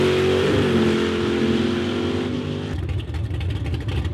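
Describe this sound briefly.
Mud drag trucks' engines revving hard at full throttle as the trucks race through a mud pit. It comes as a run of separate passes that cut one into the next, the engine pitch climbing and falling within each.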